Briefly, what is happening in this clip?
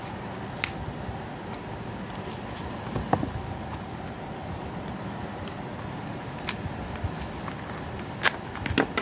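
Light clicks and taps from a small plastic coin-cell battery holder and coin battery being handled by hand.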